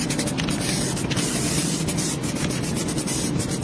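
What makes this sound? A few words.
spray can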